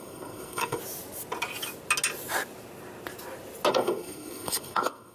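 Light plastic clicks and clatters as a power steering fluid reservoir cap is unscrewed and lifted off and a plastic funnel is set into the filler neck. The sharper knocks come about three and a half and four and a half seconds in.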